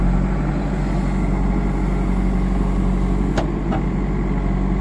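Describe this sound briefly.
Diesel engine of a JCB 3DX backhoe loader running steadily under load as it digs and scoops soil.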